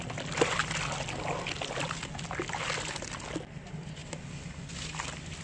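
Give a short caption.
Hands sloshing and squelching wet cement slurry in a tub of water, squeezing and crumbling lumps of cement with irregular splashes.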